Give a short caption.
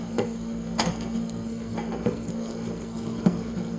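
Screwdriver working on the screws holding a microwave oven's magnetron, giving irregular metallic clicks, taps and scrapes against the sheet-metal housing. A steady low hum runs underneath.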